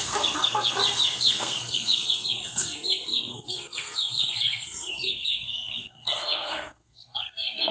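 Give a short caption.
Birds chirping in quick runs of short, falling notes, with a few sharp kitchen knocks of utensils against cookware.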